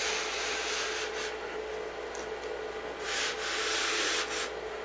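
A chalkboard being wiped clean by hand, an eraser rubbed across it in strokes, with the longest stretches of rubbing at the start and again around the middle.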